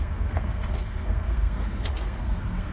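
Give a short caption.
Scattered light clicks and plastic rattles from a wire being worked in behind a Jeep Wrangler's dash trim by hand, over a steady low rumble.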